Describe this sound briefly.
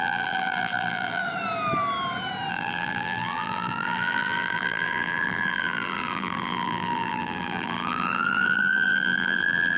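Fire department emergency vehicle sirens wailing, more than one at once, their pitches rising and falling over each other.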